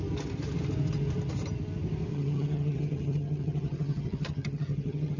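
A motor vehicle's engine running steadily: a low hum that pulses fast and evenly, most clearly in the second half, with a few short clicks over it.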